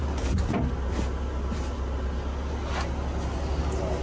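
Padded dinette seat cushions being laid down over the table, giving two soft thumps close together about half a second in and a faint click later, over a steady low hum.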